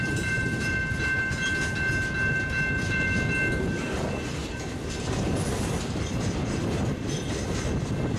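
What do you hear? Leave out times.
Freight cars rolling past at close range, with a steady rumble and wheel clatter on the rails.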